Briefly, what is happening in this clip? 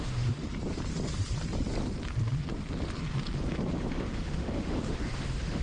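Steady wind buffeting the microphone of a handlebar-mounted camera while a mountain bike is ridden along a dirt trail, with a low rumble from the bike moving over the ground.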